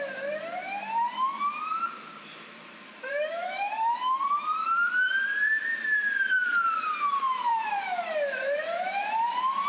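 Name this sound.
siren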